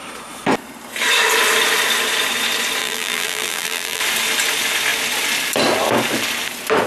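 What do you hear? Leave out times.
Home kitchen sounds.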